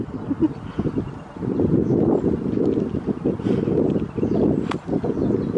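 Wind buffeting the microphone in uneven gusts, with one sharp click of a golf club striking a ball about four and a half seconds in.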